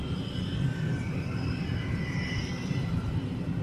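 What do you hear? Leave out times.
Steady low rumble of a car's road and engine noise heard from inside the cabin while it drives at speed on a smooth road.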